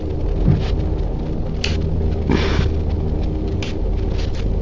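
Steady low hum with a few brief, faint clicks and a short rustle from handling craft materials: foam flowers being placed and glued onto a satin ribbon.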